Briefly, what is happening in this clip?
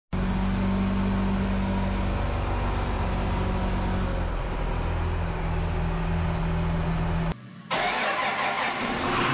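Big diesel farm tractor engines running inside a metal machine shed.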